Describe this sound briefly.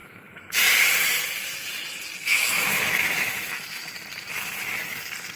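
A ladle of hot tempering oil with cumin and dried red chillies (tadka) is poured into a wok of dal pitthi.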